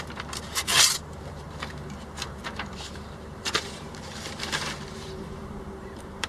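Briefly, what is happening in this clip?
Knife blade slicing through a hanging sheet of inkjet printer paper.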